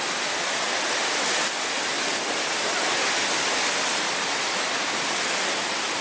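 Tsunami floodwater churning and rushing over the shore: a steady, even rush of turbulent water.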